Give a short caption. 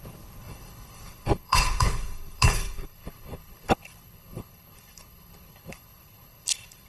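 Glass and ceramic kitchenware clinking.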